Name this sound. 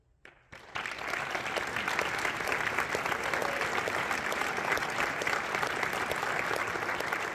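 applause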